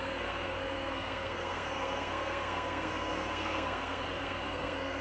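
Wood lathe running with an even, steady machine hum.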